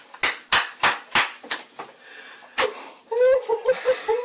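Men laughing at a joke's punchline. A run of about six sharp smacks comes in the first three seconds, and a high, wavering laugh follows in the last second or so.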